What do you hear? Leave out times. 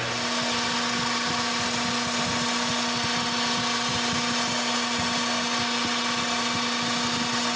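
Metal lathe running, its spindle turning as a high-speed steel tool cuts barbs into a 1/2-inch hex-bar propane jet.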